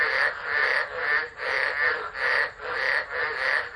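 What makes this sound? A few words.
frog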